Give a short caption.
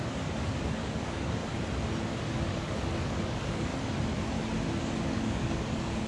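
Steady rush of river water pouring over rock ledges and low weirs at a waterfall, an even, unbroken noise.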